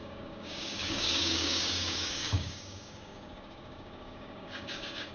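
Electric hair clippers buzzing as they cut leg hair, with a louder rasping hiss between about a half and two and a half seconds in. A few light clicks come about four and a half seconds in.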